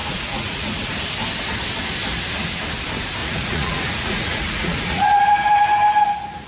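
Steam locomotives hissing steam as they move off with a train, then one steam whistle blast about a second long, nearly five and a half seconds in.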